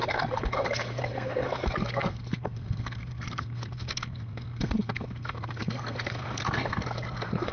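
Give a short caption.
Sped-up tabletop handling noise: a fast jumble of small clicks and rustles from laser-cut wooden kit parts being fitted together, over a steady low hum, with a few sharper ticks.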